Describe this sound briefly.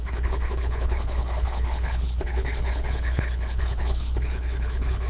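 Pencil sketching on paper.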